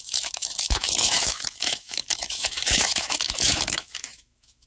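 Foil trading card pack being torn open by hand, the wrapper crinkling and crackling. It stops about four seconds in as the cards come out.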